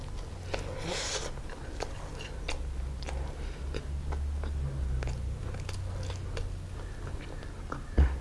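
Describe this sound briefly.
Close-miked mouth sounds of a person chewing pizza: wet clicks and smacks between bites, over a steady low hum.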